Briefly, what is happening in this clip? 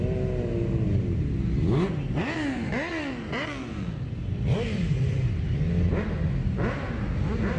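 A large group of motorcycles and scooters riding past at low speed: a dense rumble of many engines, with individual bikes revving up and easing off again and again.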